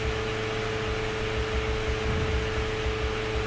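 Steady background hiss with a constant mid-pitched hum running under it, the noise floor of the lecture recording while nobody speaks.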